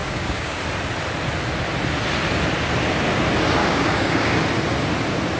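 Ocean surf on a sandy beach: a large wave breaking and washing up the shore, its rush swelling about one and a half seconds in, peaking near the middle and easing off near the end.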